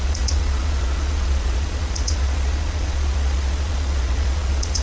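Three quick double clicks of a computer mouse, a couple of seconds apart, over a steady low hum and faint hiss from the recording setup.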